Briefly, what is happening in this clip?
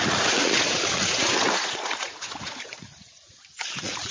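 Muddy creek water sloshing and splashing as a Doberman wades through it close by.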